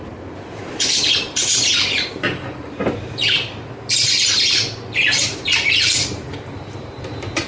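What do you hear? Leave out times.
Tailor's chalk drawn in repeated strokes across cotton fabric along a steel ruler.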